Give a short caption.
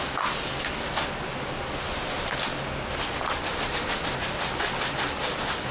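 Irregular rustling and crinkling of a homemade pink streamer jellyfish toy as a cat bats and tugs at it.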